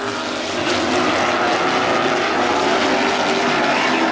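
A pack of Super Late Model stock cars racing around a short oval, their V8 engines droning together with pitches that waver as the cars run through the turns; the sound grows a little louder about a second in.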